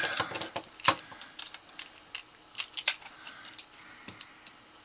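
Light clicks and taps of a screwdriver and small metal parts on a metal robot-rover chassis being handled. The clicks are scattered, with the sharpest about a second in.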